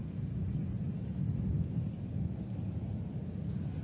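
Steady low rumble of outdoor course ambience on a golf broadcast's microphone, without clear strikes or voices.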